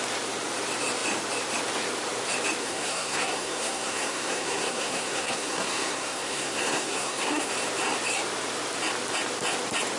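Italic-nib fountain pen writing on paper: faint, irregular scratches of the nib as letters and then short hatching strokes are drawn.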